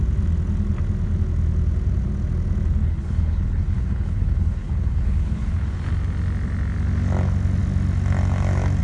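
Britten-Norman Islander's piston engine running at low power with its propeller turning, heard from inside the cabin as the aircraft taxis after landing: a steady low drone.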